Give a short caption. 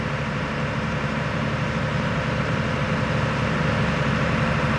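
An engine running steadily at idle, growing slowly louder.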